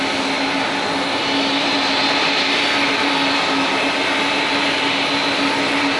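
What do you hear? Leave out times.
Jet airliner engines running steadily.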